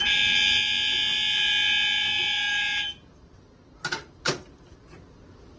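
Fire alarm horn sounding one steady tone for about three seconds: the brief walk-test signal after a manual pull station is pulled. Two quick clicks follow about a second later.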